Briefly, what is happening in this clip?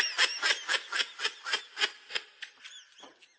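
Laughter.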